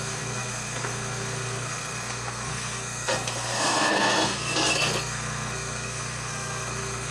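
Plaster bat being worked loose and slid off a potter's wheel head: a sharp knock, then a rough scraping rub lasting about a second and a half, over a steady low hum.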